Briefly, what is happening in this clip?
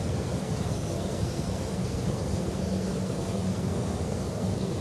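Outdoor ambience.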